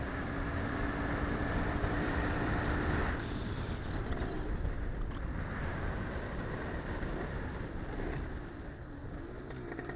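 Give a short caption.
Derbi Senda moped's two-stroke engine with an 80cc kit, running as the bike is ridden along a street.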